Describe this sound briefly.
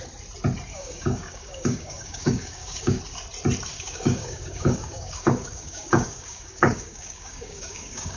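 Muddy water gushing out of a large steel pipe outlet and splashing onto the ground as the newly fitted valves are tested.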